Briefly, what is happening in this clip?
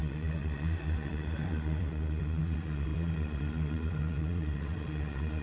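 Freight train of coal hopper wagons rolling past close by, the wheels running steadily on the rails. A faint high ringing of steel sits above the low sound.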